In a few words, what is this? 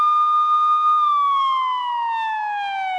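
siren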